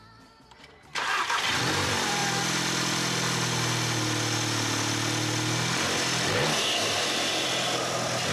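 Volkswagen Golf GTI Mk7's 2.0-litre turbocharged four-cylinder cranking and catching about a second in, then idling steadily. It breathes through a newly fitted APR carbon-fibre open intake with a cone filter.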